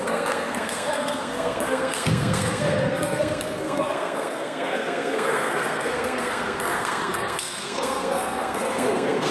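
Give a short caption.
Table tennis rallies: the celluloid ball clicking off rackets and the table in quick runs of hits, with people talking in the background.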